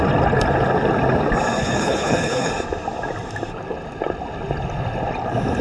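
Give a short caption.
Underwater sound of a scuba diver breathing through a regulator: a continuous gurgling rush of exhaled bubbles.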